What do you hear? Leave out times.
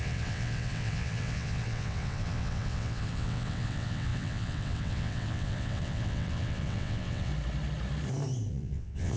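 A 400 cubic-inch small-block Chevy V8, fed by twin Edelbrock 600 CFM carburetors and exhausting through long-tube headers into a straight exhaust, idling steadily.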